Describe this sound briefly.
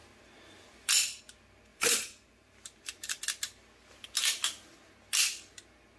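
Army Armament R32-2 gas blowback airsoft pistol clicking as its action is worked. About a dozen sharp clicks and snaps come at irregular spacing.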